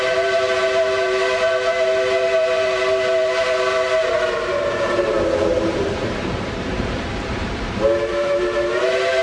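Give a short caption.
Steam whistle of a three-truck Shay geared locomotive sounding for a road grade crossing: a long blast, a short one, another long one and a shorter one straight after. Each blast is a chord of several tones that sags in pitch as it trails off, over the steady running noise of the train.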